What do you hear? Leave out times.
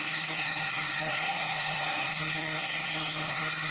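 Hedge trimmer running at a steady, constant high pitch as it cuts shrubs.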